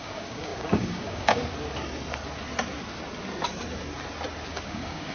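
A scatter of sharp clicks and knocks, about seven, irregularly spaced, over a faint low hum.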